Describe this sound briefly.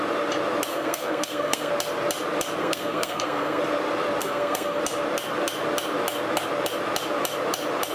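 Blacksmith's hand hammer striking red-hot steel on an anvil.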